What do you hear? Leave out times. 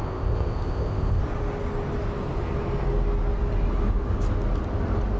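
Steady low rumbling background noise.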